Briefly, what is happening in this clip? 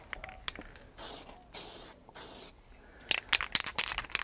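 PlastiKote grey primer aerosol can being shaken.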